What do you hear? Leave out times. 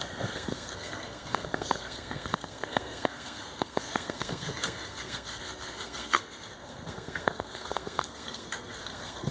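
A hand rubbing soap lather into a wet cat's fur in a bathtub: soft, irregular scrubbing with many small clicks and ticks over a steady faint hiss.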